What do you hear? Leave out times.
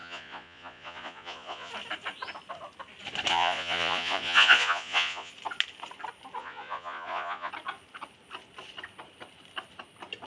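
Hens clucking while hens and pigeons feed, with a dense patter of beaks pecking grain off stone paving.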